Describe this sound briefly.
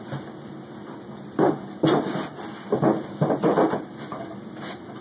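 A cardboard box with cardboard dividers being pushed and knocked about on a hard tiled floor by a toddler: a string of sharp thumps and short scrapes.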